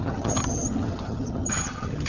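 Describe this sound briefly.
Mountain bike riding fast down a dirt singletrack: a continuous rumble of tyres over dirt and rocks with wind buffeting the microphone. Short, high disc-brake squeals come several times as the rider brakes into the banks.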